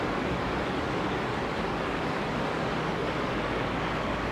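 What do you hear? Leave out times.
A steady, unchanging hiss of noise with no breaks, tones or individual events.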